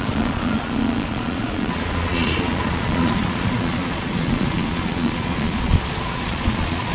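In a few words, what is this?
sizzling meat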